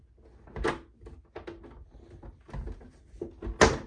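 Flathead screwdriver prying the plastic front cover off an Ooler control unit, its plastic retention clips clicking loose: a sharp click about a second in, a few faint knocks, and the loudest snap near the end.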